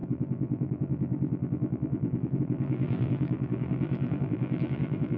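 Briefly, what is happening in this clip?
Small engine of a motorized outrigger boat running steadily with an even, low throb.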